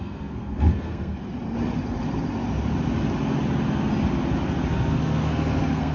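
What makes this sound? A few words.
garbage truck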